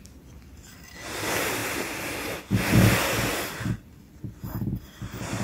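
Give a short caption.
A kitten tussling with a wooden play stick on a cushion.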